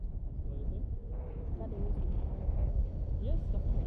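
Airflow buffeting the camera microphone in flight under a tandem paraglider: a steady low rumble that grows a little louder near the end.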